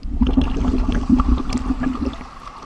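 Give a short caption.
Water sloshing and splashing against a camera at a boat's waterline as a hull-cleaning tool is pushed along the hull.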